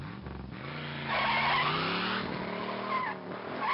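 Car engine revving with tires screeching: a long screech begins about a second in and a second, wavering squeal starts near the end.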